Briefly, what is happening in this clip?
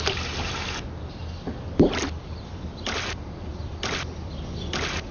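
Water boiling in a pot of potatoes.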